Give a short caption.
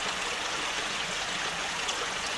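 Small rocky forest stream running shallow over stones, a steady, unbroken wash of water.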